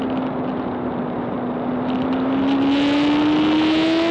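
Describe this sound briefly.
2007 Honda CBR600RR's inline-four engine at racing revs, recorded on the bike, its pitch climbing and falling slowly as it accelerates and slows for corners, with wind rush.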